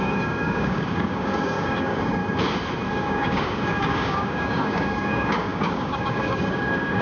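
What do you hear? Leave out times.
A railway depot transfer table (traverser) running as it carries a railcar sideways: a steady electric whine with a few short clunks, over crowd chatter.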